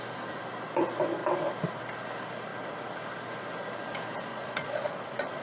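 A spoon clinking and scraping against a stainless-steel saucepan as thick cream sauce is scooped out of it: one sharp ringing clink about a second in, a few lighter clinks just after, and a couple of soft taps near the end.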